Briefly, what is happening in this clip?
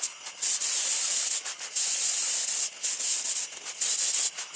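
Gravity-feed air spray gun hissing in on-and-off bursts as its trigger is pulled and released, spraying finish onto wood.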